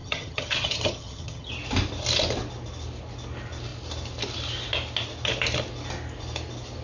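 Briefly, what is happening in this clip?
Hand socket wrench clicking and metal nuts clinking as the wheel nuts are run down onto a tractor's front wheel hub: irregular sharp clicks, often in short clusters, over a steady low hum.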